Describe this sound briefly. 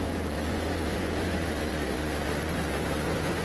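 Remote-control model Caterpillar excavator working, with a steady engine-like drone under a motor whine.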